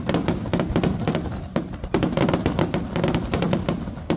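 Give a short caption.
Fireworks display.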